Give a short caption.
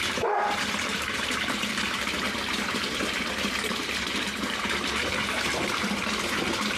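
Steady rush and splash of running water into a goldfish pond.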